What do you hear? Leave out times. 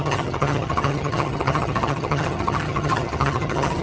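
Swaraj 744 XT tractor's three-cylinder diesel engine running steadily.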